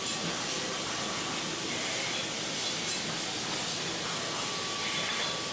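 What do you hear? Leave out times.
Automatic beer bottling machine running: a steady hiss of air and spray from the rotary rinser and filler.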